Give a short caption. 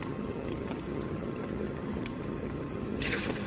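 Cornstarch-coated chicken breast cubes frying in hot oil in a nonstick pan: a steady sizzle.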